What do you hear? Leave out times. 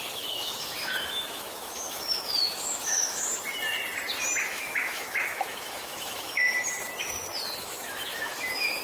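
Several woodland songbirds singing and calling over one another, a steady stream of overlapping chirps, whistles and short phrases.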